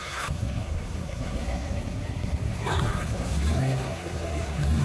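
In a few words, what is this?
car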